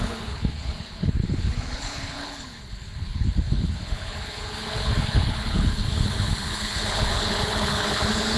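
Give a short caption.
MJX Bugs 3 quadcopter's brushless motors and propellers whining.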